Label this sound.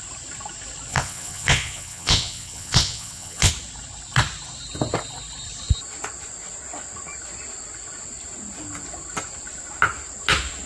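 hand tool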